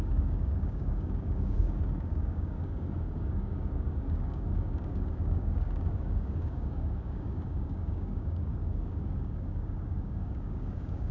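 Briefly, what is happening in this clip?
Steady low rumble of road and engine noise heard inside a moving car's cabin, with a few faint knocks along the way.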